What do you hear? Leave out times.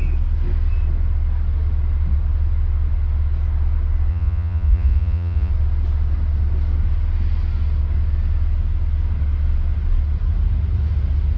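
Steady low engine and road rumble of a moving bus, heard from on board.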